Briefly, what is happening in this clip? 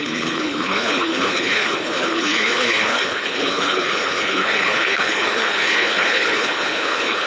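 Off-road enduro engine running along a dirt trail, its pitch rising and falling as the throttle opens and closes, over a steady rush of wind and trail noise.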